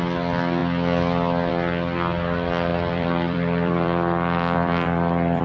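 Seaplane's propeller engine droning steadily at takeoff power during its run across the water, holding one even pitch throughout.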